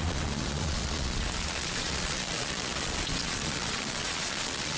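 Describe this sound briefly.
Heavy rain falling steadily.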